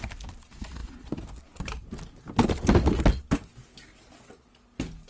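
A cardboard shipping case being opened and handled on a table: scraping, tearing and repeated knocks, loudest and busiest between about two and three seconds in.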